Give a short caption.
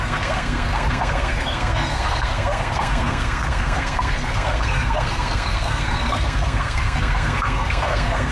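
Shallow river trickling and babbling over its bed between concrete channel walls. Under it runs a steady low rumble of road traffic from a busy road and bridge over the river.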